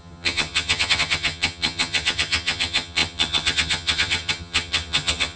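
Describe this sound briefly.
Hand-cranked winch of a beehive lift ratcheting.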